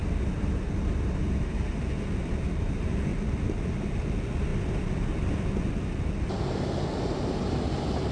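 Steady low rumble of waterfront ambience, with boat motors on the lagoon and wind on the microphone. About six seconds in it turns brighter and hissier.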